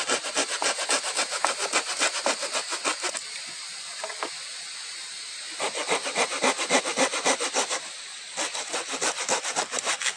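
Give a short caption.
Hand saw cutting through wood in five bouts of quick back-and-forth strokes with short pauses between.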